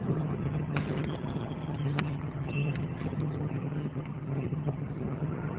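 Steady low background rumble, like outdoor ambience, with a few light clicks.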